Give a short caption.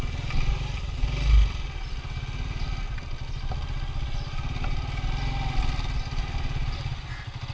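Small motorcycle engine running while being ridden, heard from the rider's seat.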